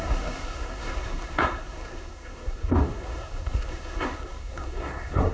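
An eight-bay desktop NAS enclosure being turned around by hand on a tabletop: a low rumble as it shifts, with scattered handling knocks, the loudest about three seconds in and a close pair near the end.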